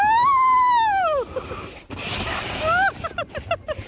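A rider's long, loud whoop of excitement as the slide begins, its pitch rising and then falling, followed about three seconds in by a quick string of short, high shouts.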